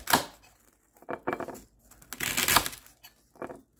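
A block of green floral foam handled and pressed against a white ceramic bunny vase on a countertop: several short, separate scrapes and light knocks with quiet gaps between them, a longer cluster a little past the middle.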